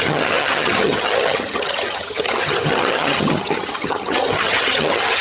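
River water splashing as a man wading waist-deep throws and scoops water over himself with his hands. A short high chirp repeats about once a second behind it.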